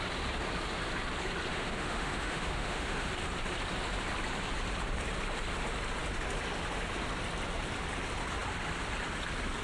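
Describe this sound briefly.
Steady hiss of water.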